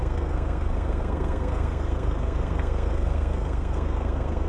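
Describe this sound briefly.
Steady low engine rumble of idling street traffic, unchanging throughout.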